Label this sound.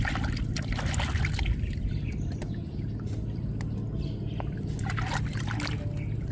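stream water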